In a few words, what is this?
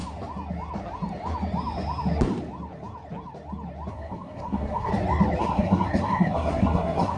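siren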